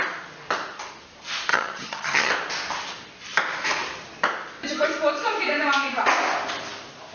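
Table tennis ball being hit back and forth in a rally: sharp clicks of ball on bat and table, roughly two a second. Voices talk over the second half.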